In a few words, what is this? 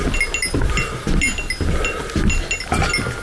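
bear bell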